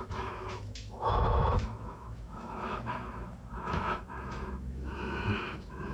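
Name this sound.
breathing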